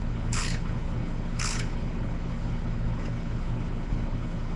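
Steady low mechanical hum with an even fast pulse, and two short rasping noises about half a second and one and a half seconds in.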